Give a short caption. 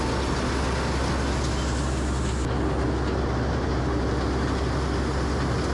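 Paddy combine harvester running steadily while it cuts rice: a constant engine drone with the header and reel working, heard close up from on board the machine.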